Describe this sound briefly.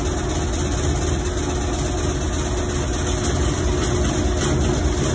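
Whirlpool WTW5010LW top-loading washing machine running a cycle.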